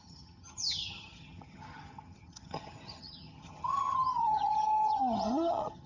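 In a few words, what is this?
cat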